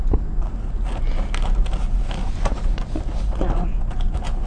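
Scattered small clicks and scrapes of a hand picking fries out of a foam takeout box, over a faint steady low hum.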